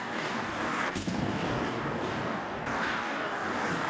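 Steady arena noise of an ice hockey game in play, heard from behind the rink glass, with one sharp impact crack about half a second in.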